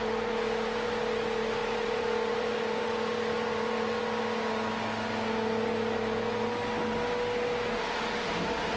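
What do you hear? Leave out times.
ITC 312 tunnel heading machine running in a tunnel: a loud, steady machine hum with a constant whine over a broad hiss.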